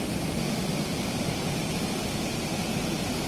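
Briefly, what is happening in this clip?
Steady rush of floodwater pouring through a river barrage's gates and churning white below them.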